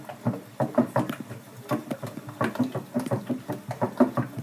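A whisk beating thin baghrir batter in a bowl: quick, uneven wet strokes and taps against the bowl, several a second.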